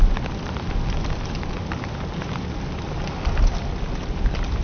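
Scattered water drops pattering irregularly on leaf litter and branches, over a steady low rumble.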